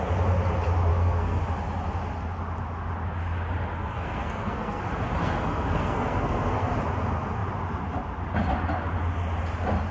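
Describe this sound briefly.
Excavator's diesel engine running steadily while it demolishes a building.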